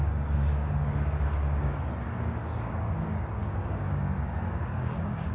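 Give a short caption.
Outdoor city ambience: a steady low rumble of distant traffic, with a few faint, short, high chirps of small birds.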